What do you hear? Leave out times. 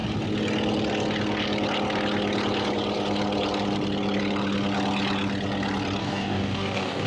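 Antonov An-2 biplane's nine-cylinder Shvetsov ASh-62 radial engine and propeller, running at climb power as the aircraft flies past low just after takeoff and climbs away: a steady, even drone with a strong low hum.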